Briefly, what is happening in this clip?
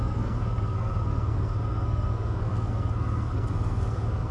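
Off-road vehicle engine and drivetrain running steadily on a snowy trail, with a strong low drone and a constant high whine that swells slightly a few times.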